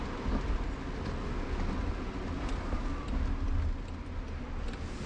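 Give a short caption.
Cabin road noise of a Jaguar I-PACE electric car driving on a rain-soaked road: steady tyre hiss and low rumble with a few scattered clicks and knocks.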